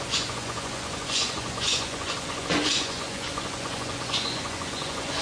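Hair-cutting scissors snipping through a section of long, thick hair: about seven short, crisp cuts, irregularly spaced and quiet.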